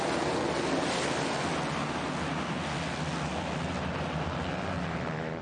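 A full field of 450cc four-stroke motocross bikes at full throttle as the pack launches off the start gate, a dense, steady mass of engine noise.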